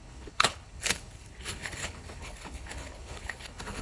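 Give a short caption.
Kraft paper bags rustling and crinkling as they are handled and a smaller bag is drawn out of a larger delivery bag. The crackles are sharp and irregular.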